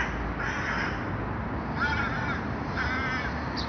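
Crow cawing: four harsh calls, in two pairs about two seconds apart.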